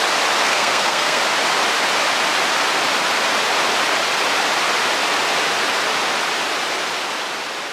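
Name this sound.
waterfall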